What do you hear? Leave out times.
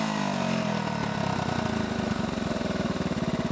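Honda Super Cub C65's small single-cylinder OHC four-stroke engine idling steadily.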